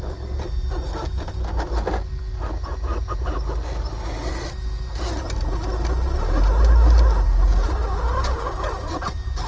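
Electric RC rock crawler straining on sandstone: its brushless motor and steering servos whir in short spurts while the tyres scrabble and click against the rock. The truck is binding with a tyre trapped. A low rumble rises around six and a half seconds in.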